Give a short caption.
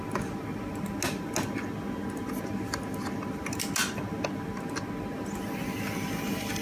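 Kato N scale model locomotive running along the track with a low steady whir, broken by four sharp clicks.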